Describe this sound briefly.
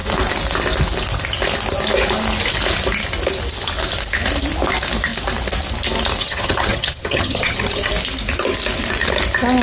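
Batter-coated fruit pieces deep-frying in a wok of hot oil: a steady crackling sizzle. Now and then a wire strainer and a stirring utensil click and scrape against the wok.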